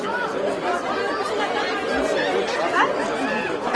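Crowd chatter from a large group of runners gathered together: many people talking at once, a steady hubbub of overlapping voices with no single voice standing out.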